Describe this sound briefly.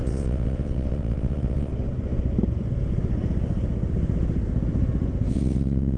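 Benelli 302R parallel-twin motorcycle engine running steadily at road speed, heard from the rider's seat. The engine note wavers up and down a little as the throttle changes, with other motorcycles in the group riding close by.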